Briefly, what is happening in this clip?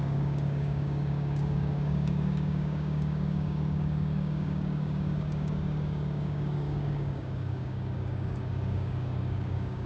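Motor vehicle engine running while under way, with road and wind noise. The engine note steps down and back up in pitch several times as the speed changes.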